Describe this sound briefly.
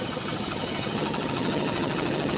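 A powered sawmill saw running continuously while ripping small mahogany logs lengthwise into boards and battens.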